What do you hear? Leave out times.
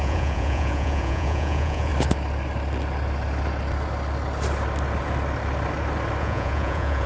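Steady low engine rumble heard from inside a car creeping through a lot of parked semi trucks.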